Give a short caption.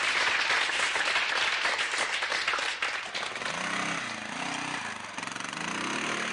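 Honda XR dirt bike's single-cylinder four-stroke engine revving hard.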